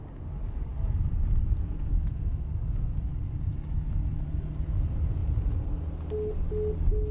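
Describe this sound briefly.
Infiniti G35 coupe's VQ V6 engine and exhaust running.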